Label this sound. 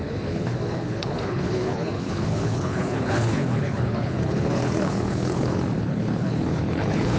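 motorcycle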